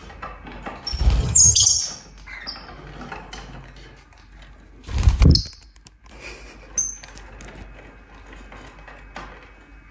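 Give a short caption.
Pet lovebirds giving short, high chirps and squeaks among faint scratches and clicks.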